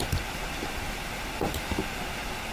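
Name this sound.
mouse clicks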